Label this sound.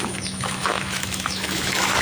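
rustling leaves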